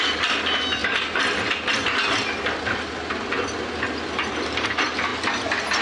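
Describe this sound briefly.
Hitachi excavator's diesel engine running under load while loading soil into a dump truck, with rapid clattering knocks of earth and stones dropping into the steel truck bed.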